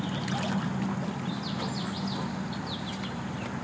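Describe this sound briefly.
Ducks quacking and calling faintly on and off, many short calls scattered throughout, over a steady low hum.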